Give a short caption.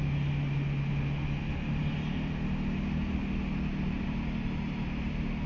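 Car engine hum and road noise heard from inside a taxi's cabin, growing louder as the car picks up speed in traffic.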